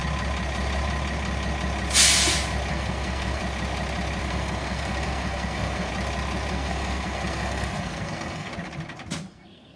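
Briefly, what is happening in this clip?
1965 White truck's engine running, revving up and back down early on, with three short sharp hisses of released air from its air brakes.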